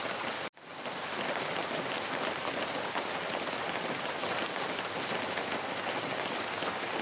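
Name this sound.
rain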